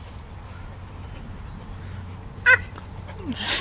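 A short, high-pitched vocal 'ah' about two and a half seconds in, after a stretch of faint steady background, followed by a brief breathy sound near the end.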